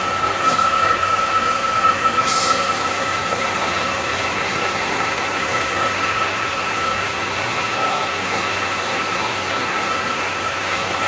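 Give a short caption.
Fire apparatus diesel engines and fire pumps running steadily at high idle.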